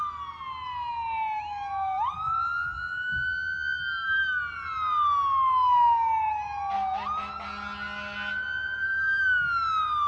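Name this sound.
siren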